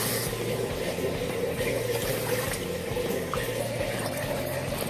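Water poured from a measuring cup into a wide non-stick kadhai over sugar, splashing as it lands, loudest right at the start, with further smaller pours as more cupfuls of water go in for a sugar syrup.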